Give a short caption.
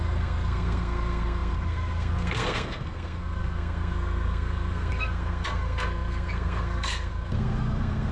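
Kubota tractor's diesel engine running steadily, heard from inside the cab.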